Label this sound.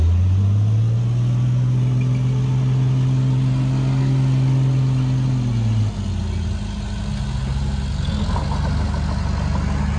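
diesel engine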